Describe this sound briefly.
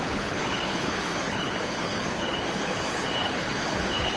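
Water of a small cascade pouring over rocks.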